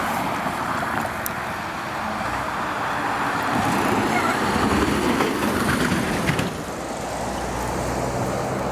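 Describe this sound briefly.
Road traffic.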